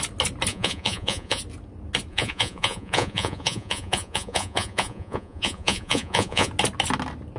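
Fork beating eggs in a stainless steel bowl: quick clicking taps of the fork against the metal, about five or six a second, with two short pauses, stopping shortly before the end.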